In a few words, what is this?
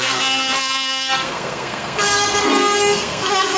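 truck horn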